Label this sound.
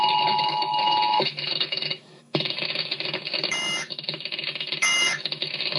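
emergency alert tone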